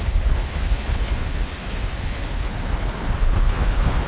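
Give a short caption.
Strong wind rushing through the forest canopy, with wind buffeting the microphone in a fluttering low rumble.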